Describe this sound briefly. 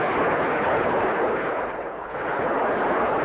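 Steady roar of rushing white water from a waterfall, swelling and easing a few times.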